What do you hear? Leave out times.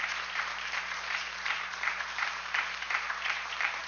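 Audience applauding.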